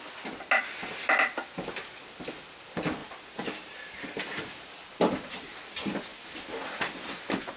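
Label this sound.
rifle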